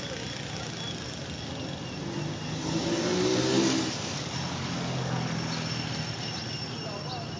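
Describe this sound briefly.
Road traffic: a motor vehicle's engine passes over a steady traffic hum.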